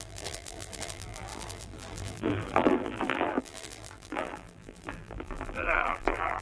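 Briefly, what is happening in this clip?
Hand-cranked silent-era film camera clattering rapidly as it films, with wordless gasps and groans from people being attacked.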